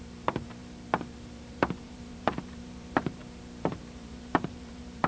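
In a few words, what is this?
ticking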